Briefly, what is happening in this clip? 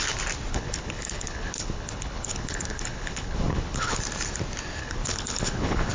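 Paper instruction sheet rustling and small parts being handled on a wooden table: intermittent crinkles, light clicks and taps.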